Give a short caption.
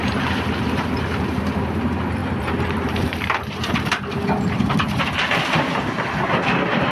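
Tata Hitachi hydraulic excavator's diesel engine running steadily under load while broken quarry rock crashes and rumbles out of its bucket into a steel dump-truck body, with irregular cracks and thuds of stones hitting the bed.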